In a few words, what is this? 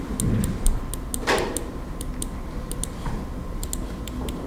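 computer mouse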